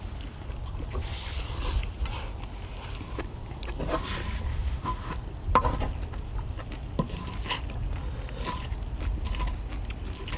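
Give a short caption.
Eating sounds: chopsticks and spoons clicking against bowls and a griddle, with chewing, over a steady low rumble.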